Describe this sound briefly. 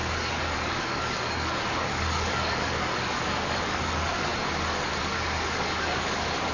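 Steady low rumble filling an underground car park, with indistinct chatter from a crowd of people.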